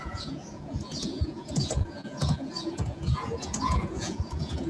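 Keystrokes on a computer keyboard: a scattered run of irregular clicks as a couple of words are typed.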